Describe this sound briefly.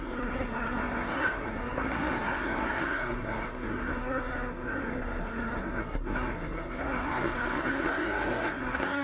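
Dirt bike engine heard from on the bike itself, revving up and falling back over and over as the rider accelerates, shifts and rolls off through the turns of a motocross track.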